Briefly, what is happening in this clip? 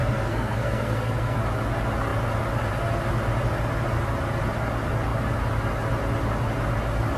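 Steady low rumble with a hiss.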